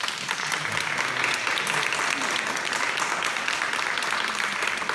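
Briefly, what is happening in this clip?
A final sung note fades into a brief hush.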